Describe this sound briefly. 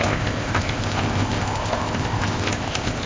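Rain ambience: a steady patter with many scattered sharp drops, over a low steady hum.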